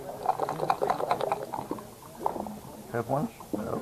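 Backgammon dice rattled in a dice cup and rolled onto the board, a quick run of clicks and clatter in the first half, with voices talking in the background.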